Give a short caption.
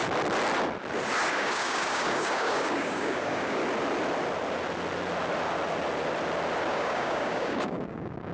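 Freefall wind rushing hard over the camera's microphone.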